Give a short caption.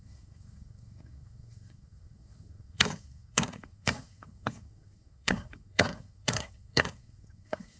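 Knife chopping on a wooden cutting board.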